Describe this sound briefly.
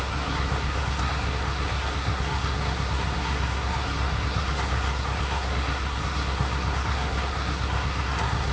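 Hino Dutro bucket truck's engine running steadily to power the hydraulics while the aerial boom telescopes out.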